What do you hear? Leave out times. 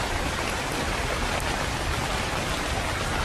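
Steady rain falling on leaves, an even hiss with a few louder single drops landing close by now and then.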